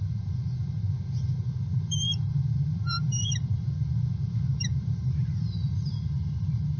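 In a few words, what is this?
bald eagle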